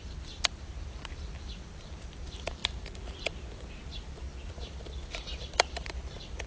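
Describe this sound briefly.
Small scissors snipping through a thin plastic bottle.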